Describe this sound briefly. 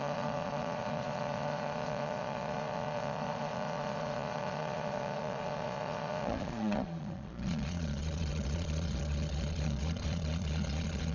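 Ferrari 360 Challenge race car's mid-mounted V8 idling.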